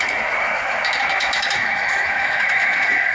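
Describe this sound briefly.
3.5-inch gauge Atlantic live-steam locomotive running on raised miniature track.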